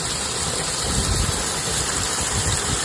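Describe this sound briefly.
Shallow stream running over rocks, a steady rushing of water.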